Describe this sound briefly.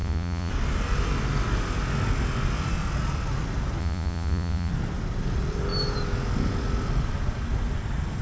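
Street ambience with passing motor traffic: a steady low rumble of vehicle engines going by, a few of them briefly louder, with people's voices in the background.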